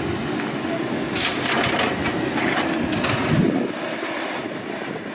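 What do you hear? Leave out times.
Neoplan AN440LF-ETB electric trolleybus driving past and pulling away, a steady rolling and running noise.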